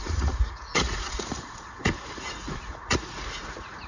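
Hand hoe chopping into clumpy soil and pulling it up onto a raised bed, a sharp strike about once a second, four in all.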